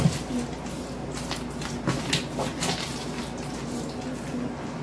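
Wooden spoon stirring chicken pieces in a thick yogurt marinade in a plastic container: soft wet squelching with irregular light scrapes and taps of the spoon against the plastic.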